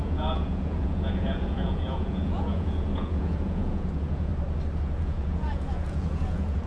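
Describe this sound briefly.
A standing Long Island Rail Road diesel train with bi-level coaches idles at the platform, giving a steady low rumble throughout.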